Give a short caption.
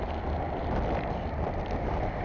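Steady wind rush on the microphone of a bike-mounted camera while cycling.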